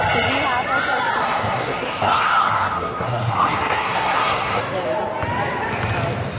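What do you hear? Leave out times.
Basketball game in a gymnasium: the ball bouncing on the hardwood court amid indistinct calls and shouts from players, coaches and spectators, echoing in the large hall, with scattered sharp knocks throughout.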